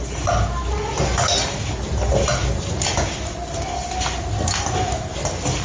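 Leftover cooked rice being mashed by hand in a stainless steel bowl: soft squishing and scraping, with irregular light clinks as the bangles and fingers knock against the steel.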